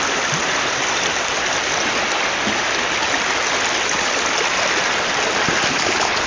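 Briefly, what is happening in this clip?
Fast-flowing river rushing over shallow riffles, a steady, even rush of water.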